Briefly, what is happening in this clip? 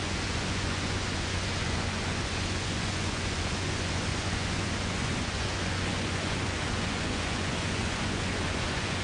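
Robinson R22 helicopter in steady flight: a constant rush of wind on the microphone over a steady low drone from the rotors and engine.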